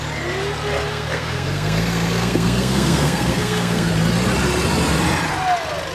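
Modified off-road 4x4 competition vehicle's engine revving under load as it climbs a steep dirt bank. The revs rise about a second in, are held, then drop back near the end as it reaches level ground.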